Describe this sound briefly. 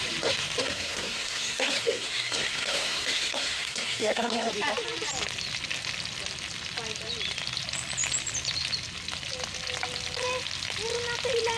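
Chopped boiled chicken liver frying and sizzling with onion and garlic in a metal wok. A metal spatula scrapes and taps against the pan as it is stirred, in many short clicks.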